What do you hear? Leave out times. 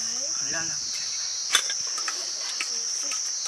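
A steady, high-pitched insect chorus that swells and eases slowly.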